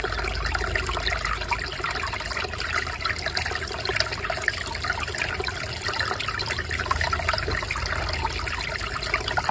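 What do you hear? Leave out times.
Shallow, slow-moving woodland creek trickling steadily over rocks and a small cascade between boulders.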